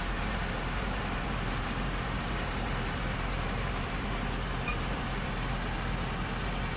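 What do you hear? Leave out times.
Diesel engine of a loaded logging truck running steadily at idle.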